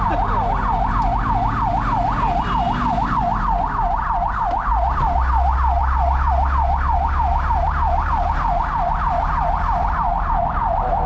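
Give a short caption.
Fire truck siren heard from inside the cab.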